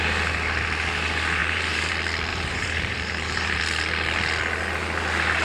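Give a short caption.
Massey Ferguson 8480 tractor's six-cylinder diesel engine running steadily under load while pulling an eight-furrow plough.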